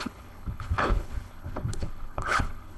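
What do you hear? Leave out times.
Cardboard and plastic wrappers tearing and crinkling as a trading-card hobby box is opened by hand and its packs and cards are handled: an irregular run of rustles, snaps and clicks.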